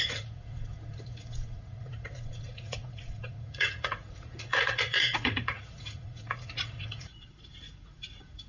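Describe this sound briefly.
Plastic spatula scraping and knocking against a stainless-steel Thermomix mixing bowl as sticky rice is scooped out into a cloth-lined steamer basket.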